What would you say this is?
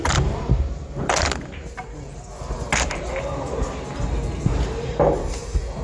Sound effects > Objects / House appliances
FOLYProp-Samsung Galaxy Smartphone, CU Billiards, Balls, Into Box Nicholas Judy TDC
Billiards balls into box.
foley, box, Phone-recording, billiards, balls